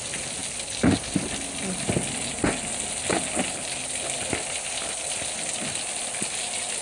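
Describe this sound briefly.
Meltwater trickling and splashing down the rock behind a frozen waterfall's ice, a steady hiss.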